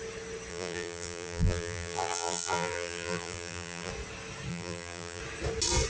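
An aluminium pot lid goes onto a steamer pot of cassava with one sharp metal clank near the end. Before it there is a soft knock and a brief rattle of cookware, over a faint steady hum.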